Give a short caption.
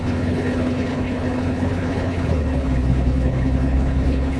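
Scania DSC11 six-cylinder diesel and Voith D864 automatic gearbox of a Scania CN113 bus, heard from inside the cabin while driving. The engine note shifts up and down in steps several times, with a steady whine above it.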